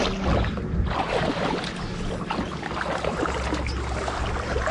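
A released bass splashing into the water beside the boat, then water lapping against the boat's hull with faint scattered clicks.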